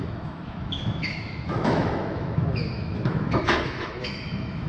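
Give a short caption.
A squash rally: the ball is struck by rackets and smacks off the court walls and floor in irregular sharp knocks, while sneakers squeak briefly and often on the wooden floor.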